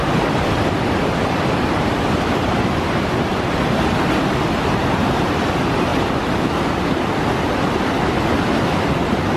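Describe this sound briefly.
River whitewater pouring over a waterfall and boulder rapids in high flow: a loud, steady rushing with no breaks.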